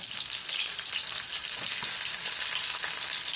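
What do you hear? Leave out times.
Hot oil in a kadai sizzling loudly and steadily as sliced onion, garlic and dried red chillies fry in it.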